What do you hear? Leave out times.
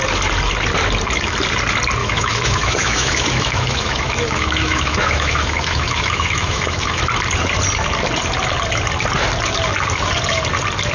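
Steady trickle of water, with scattered faint clicks throughout.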